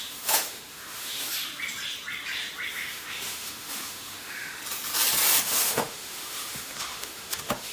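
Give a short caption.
Paper leaflets and a cardboard box being handled.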